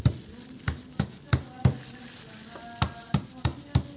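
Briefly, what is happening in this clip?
Stone pestle pounding shallots on a wooden cutting board, crushing them.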